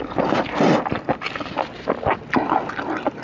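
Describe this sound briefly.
Close-miked wet chewing of smoked freshwater snail meat: irregular small mouth clicks and squelches.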